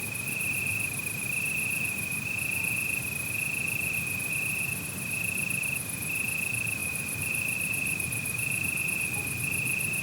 SBG, Camí de Rocanegre - Noche
Paisaje nocturno donde los insectos son los protagonistas con sus incesantes altas frecuencias. Tráfico ocasional desde la cercana carretera de Vic, aullidos de algunos perros solitarios y las siempre puntuales campanadas del reloj.
St Bartomeu del Grau, Spain, 11 August 2011